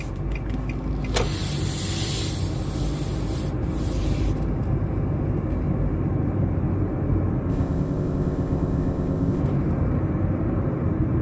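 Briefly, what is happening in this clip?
Road and engine noise inside a moving car's cabin.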